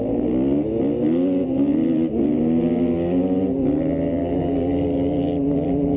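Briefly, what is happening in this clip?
Enduro dirt bike engine revving hard, its pitch climbing and dropping again and again through the gears, heard through a helmet-mounted camera with wind noise.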